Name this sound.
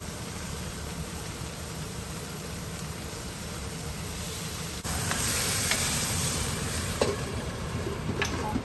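frying food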